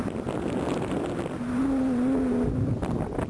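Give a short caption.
Wind rushing over the microphone and skis scraping over groomed snow while skiing downhill.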